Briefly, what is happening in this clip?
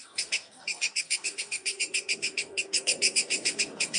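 Lovebird giving its long 'ngekek' chatter.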